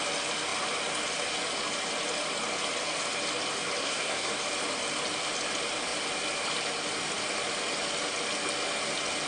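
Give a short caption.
Kuppet twin-tub portable washer running its wash cycle, the motor and wash impeller churning water and towels in the tub: a steady mechanical drone with a high tone running through it.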